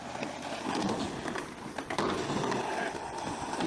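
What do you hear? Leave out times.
Skateboard wheels rolling on concrete, with several sharp clacks as the board and trucks hit the ground and ramps.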